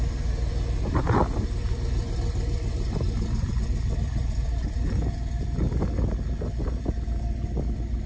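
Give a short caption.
Ford 460 big-block V8 idling steadily with a deep, even rumble, with brief gusts of wind on the microphone now and then.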